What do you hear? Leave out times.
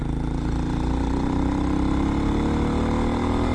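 Single-cylinder CG-type pushrod engine of an RPS Hawk-X 250 dual-sport motorcycle under way.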